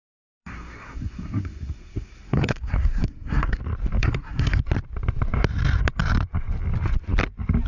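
Handling noise on a camera's microphone as an animal grabs and jostles the camera: a low rumble with a rapid, irregular run of knocks and bumps, starting about half a second in.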